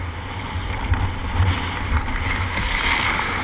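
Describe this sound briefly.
Sea kayak being paddled through choppy water: paddle strokes and water splashing and sloshing against the hull, over a low rumble.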